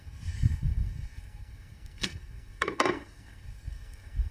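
Kitchen knife cutting through raw quail on a wooden cutting board: a sharp knock of the blade on the wood a little past two seconds in, then a short cluster of knocks and cutting noise around three seconds, over a low rumble.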